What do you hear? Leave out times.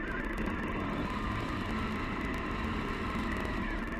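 Triumph Bonneville's parallel-twin engine running steadily at road speed, under a constant rush of wind. The engine note drifts a little higher and lower as the throttle changes.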